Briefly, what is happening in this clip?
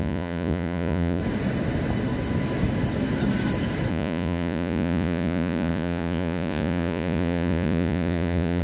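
Freight train running along the track: a loud, steady rolling rumble of wheels and wagons, with a faint steady whine above it.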